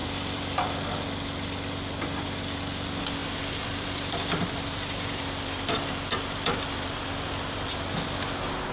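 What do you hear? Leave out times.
Marinated chicken skewers sizzling on a hot grill grate.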